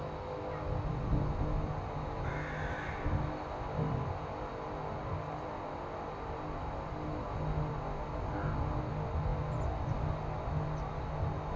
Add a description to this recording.
small mikrophones in the metallic horizontal tube. plays of winds